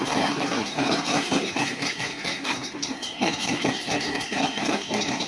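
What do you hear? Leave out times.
1919 steam locomotive No. 107 passing close by.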